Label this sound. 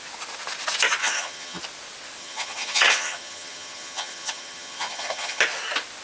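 knife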